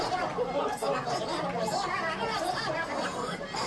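Voices played backwards as a recording is rewound: garbled, speech-like chatter with no words that can be made out.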